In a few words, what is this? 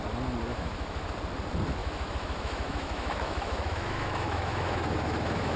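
motorcycle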